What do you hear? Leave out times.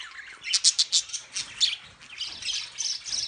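A flock of budgerigars chattering continuously, a dense stream of short, high chirps overlapping without pause.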